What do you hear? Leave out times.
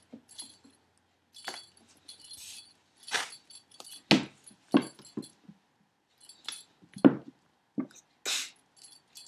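Scattered knocks, thumps and scuffles of cats' paws and bodies on a hardwood floor as two cats play, one of them a cat with cerebral hypoplasia tumbling over as she loses her balance.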